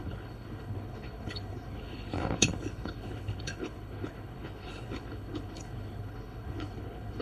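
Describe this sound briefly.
A person eating close to the microphone: chewing and crunching food, with a spoon clinking against a plate now and then.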